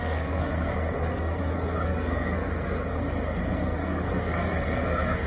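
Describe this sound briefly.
Caterpillar 325 LN long-reach excavator's diesel engine running with a steady low drone as the machine works its boom.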